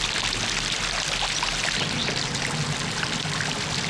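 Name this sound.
water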